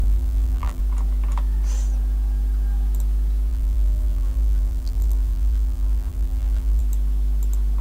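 Steady low electrical hum, with a few faint clicks at the computer: a quick cluster in the first two seconds and several scattered single ones later.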